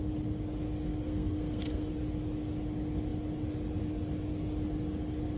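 Steady mechanical hum with a low rumble, holding one constant pitch, with a faint light click about one and a half seconds in.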